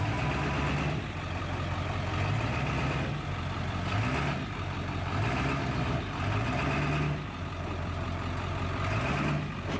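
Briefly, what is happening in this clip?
Ford pickup truck's engine revving in short repeated blips of throttle as it is driven up a trailer's ramps.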